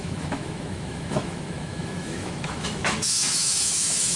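Regional train carriage standing at a station: a low steady rumble with a few light clicks, then about three seconds in a sudden, loud, steady hiss of compressed air being let out of the train's pneumatic system.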